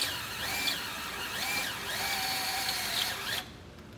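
Right-angle drill with a step bit boring out a pilot hole in a pickup truck's frame, its motor whine rising and falling as the trigger is worked. It stops about three and a half seconds in and starts again right at the end.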